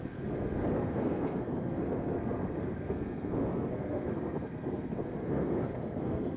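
Motorcycle riding along a rough dirt track, heard from a camera mounted on the bike: the engine running under wind rushing over the microphone, a steady loud noise without a clear pitch.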